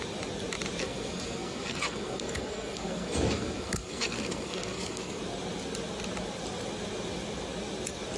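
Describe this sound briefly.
Steady machine hum in the background, with light plastic clicks and taps as a Toyota key fob's case halves are handled and pressed shut.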